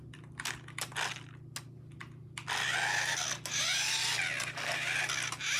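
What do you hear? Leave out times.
Toy RC car's small electric motor and plastic gears whirring in repeated bursts, rising and falling in pitch as it drives back and forth across a wooden floor.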